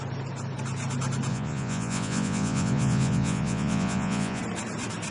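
Prismacolor Premier art marker tip scratching across coloring-book paper in many short, quick strokes, faint, over a steady low hum.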